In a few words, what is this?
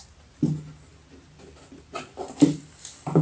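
handling noise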